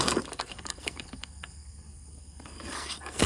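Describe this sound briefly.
Plastic bag crinkling and rustling as a boxed harmonic balancer is handled and pulled out of its cardboard box.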